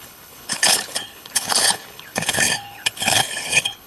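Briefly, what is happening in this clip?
Rapid clinking and clattering of hard objects knocking together, with a faint ringing after some strikes.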